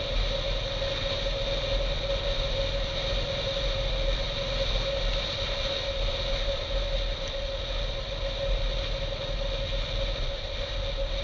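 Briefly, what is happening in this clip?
Motorcycle engine running steadily while riding, heard from the rider's position with road and wind noise.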